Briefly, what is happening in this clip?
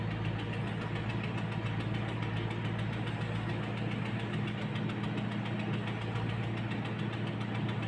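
JCB 3CX backhoe loader's diesel engine running steadily, heard from the operator's cab while the backhoe digs.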